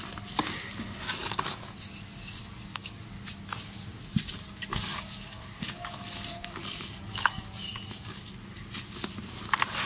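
Dry red dirt blocks being squeezed and crumbled by hand over a plastic tub: gritty crumbling and crackling with many small crisp clicks, over a soft hiss of falling dust. It grows louder near the end.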